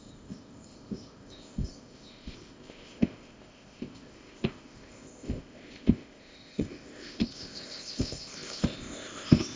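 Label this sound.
footsteps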